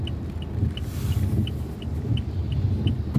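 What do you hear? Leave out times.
Steady low rumble of a moving vehicle's engine and tyres, heard from inside the cabin.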